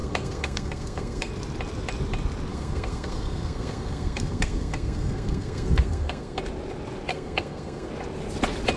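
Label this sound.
ticking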